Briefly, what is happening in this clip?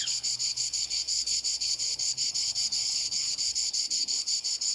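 A steady, high-pitched chorus of insects chirping.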